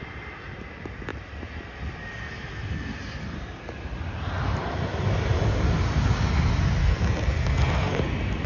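Jet engines of an American Eagle Embraer regional jet taxiing close by: a low rumble with engine hiss that swells about three and a half seconds in and stays at its loudest for the next few seconds.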